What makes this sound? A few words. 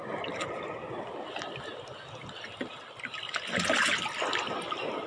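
sea waves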